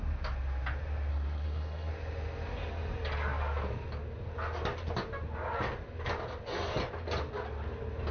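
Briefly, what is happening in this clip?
Bobcat compact track loader pushing snow with a converted Fisher plow blade.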